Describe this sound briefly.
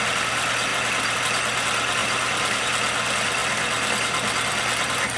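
Metal lathe running, its three-jaw chuck spinning while the tool takes a roughing cut on a metal part.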